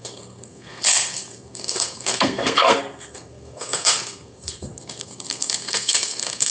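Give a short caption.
Wide adhesive tape being pulled off the roll and torn in a series of short noisy strips, the longest and loudest in the later part, with paper crinkling as the tape is pressed onto it.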